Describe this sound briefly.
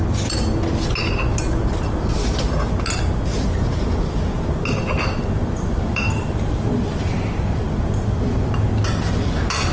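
Cutlery clinking against plates and bowls during a meal: irregular light clinks scattered throughout.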